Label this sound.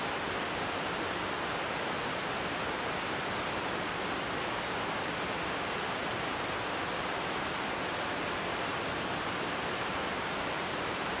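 waterfall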